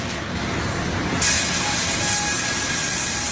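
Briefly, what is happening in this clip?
Industrial machinery running steadily.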